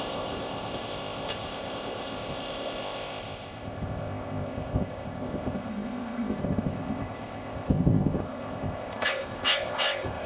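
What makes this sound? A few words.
truck horn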